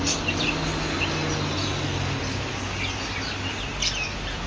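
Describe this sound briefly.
Caged budgerigars chirping and twittering, a flurry of short high calls throughout.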